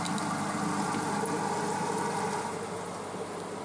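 Steady low hum of running aquarium equipment, with a few faint clicks just after the start; it grows a little quieter near the end.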